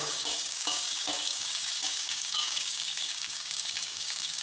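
Beef pieces, sliced onion and garlic sizzling in olive oil in a steel wok while being stir-fried. A metal slotted spatula scrapes and clacks against the wok every half second or so over a steady frying hiss.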